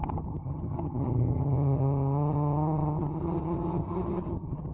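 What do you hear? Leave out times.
Mercedes-AMG CLA 45's turbocharged 2.0-litre four-cylinder heard at the exhaust while driving hard. The engine note climbs steadily several times over, with short breaks and drops in pitch between the pulls as it shifts gear, over steady wind and road noise.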